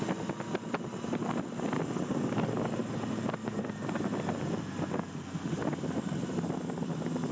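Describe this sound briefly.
Motorcycle engine under way, heard from the rider's chest: it runs steadily at speed.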